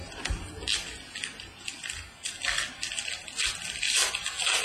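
Foil wrappers of 2014 Donruss baseball card packs crinkling as they are picked up and handled, in a series of short rustles that come thicker in the second half.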